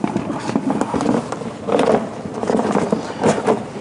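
Fabric dust cover being pulled and fitted over a plasma cutter: irregular rustling and soft handling knocks, loudest about two seconds in and again near the end.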